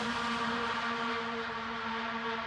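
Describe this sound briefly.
IndyCars' 2.2-litre twin-turbo V6 engines at full speed going past: the engine note swells, drops in pitch as the cars pass.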